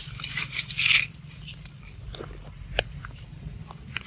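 A macaque biting and chewing soft, wet fruit, with a quick run of crunchy bites in the first second or so, then quieter with a few scattered clicks.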